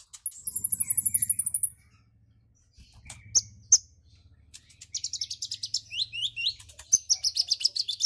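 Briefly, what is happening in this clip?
Male purple-throated sunbird singing excitedly: bursts of rapid, high chirps and twittering trills broken by short pauses.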